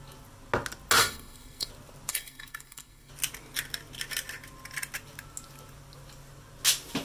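A hen's egg rapped twice against the edge of a plastic microwave egg poacher to crack it, two sharp clicks about half a second in. Faint crackles of the shell as it is pulled apart follow, then two lighter knocks near the end.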